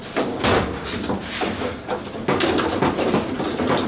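Table football play: a single sharp knock about two-thirds of a second in, the loudest sound, then from about halfway a quick run of clacks and knocks as the rods slide and the ball is struck and trapped on the table.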